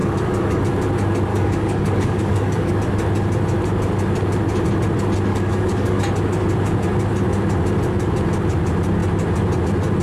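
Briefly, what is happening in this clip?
Steady running noise of a train heard from inside the locomotive cab: a constant low hum over rolling noise.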